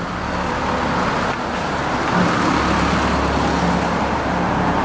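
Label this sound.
motorcycle engine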